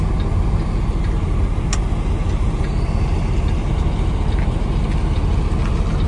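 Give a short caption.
Semi-truck's diesel engine idling, heard from inside the cab: a steady low rumble.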